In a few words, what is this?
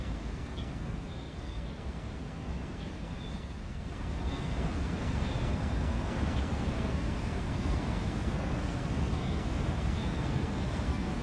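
waterfall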